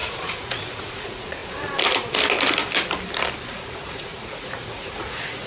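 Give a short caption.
Small plastic clicks and taps as a plastic drink bottle and little plastic cups are handled.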